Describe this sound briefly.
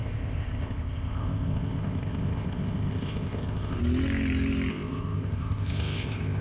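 ATV engine running.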